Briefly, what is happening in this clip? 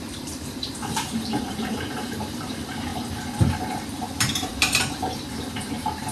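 Turnip and potato curry simmering under a glass lid in a covered pan, with scattered pops and sputters over a steady low background.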